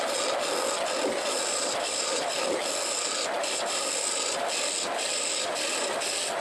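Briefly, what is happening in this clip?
A turning gouge cutting into a spinning block of cumaru wood on a wood lathe: a steady scraping hiss from the tool on the wood, over the hum of the lathe's motor, with regular clicks in the first part.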